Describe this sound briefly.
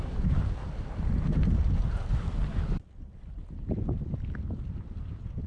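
Gusts of wind buffeting the microphone.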